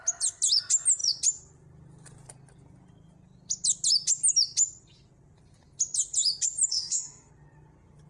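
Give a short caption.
Cinereous tit (gelatik batu) singing.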